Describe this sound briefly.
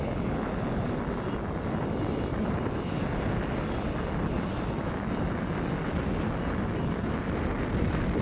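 Rear-mounted turbofan engines of a twin-engine business jet running at taxi power: a steady rushing noise with a faint high whine.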